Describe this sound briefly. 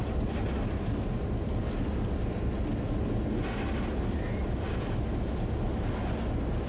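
Class 661 diesel locomotive running, heard from the cab.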